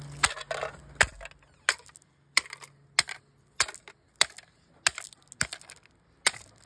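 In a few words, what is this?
footsteps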